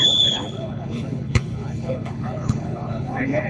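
A referee's whistle blown once, short and shrill, near the start, then a single sharp smack of a volleyball being hit about a second in, over crowd chatter and a steady low hum.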